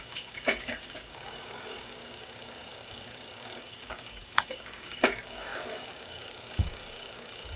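Bicycle crankset, pedal and chain being handled in a repair stand: a handful of sharp separate metal clicks, and a dull thump about six and a half seconds in.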